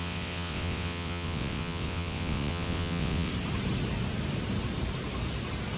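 Thunderstorm: a steady hiss of heavy rain under a low rumble that grows louder after about a second and surges near the end.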